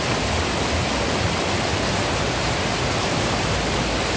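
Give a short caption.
White water rushing steadily down a stepped concrete weir in a river, an even, unbroken rush of tumbling water.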